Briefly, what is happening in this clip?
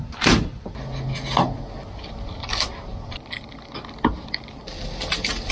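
A string of fish-preparation and cooking sounds.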